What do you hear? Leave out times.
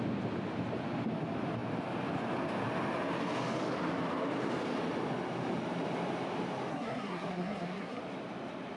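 Regional push-pull train with a DB class 143 electric locomotive at the rear rolling past and pulling away.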